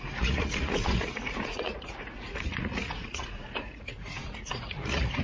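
Mountain bike riding down a rough trail: tyres rumbling over the ground while the bike rattles and knocks irregularly over bumps.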